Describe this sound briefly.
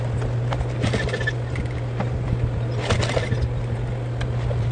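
Industrial sewing machine with a steady low motor hum, with irregular clicks and scrapes as canvas and a fabric handle are stitched and shifted under the presser foot.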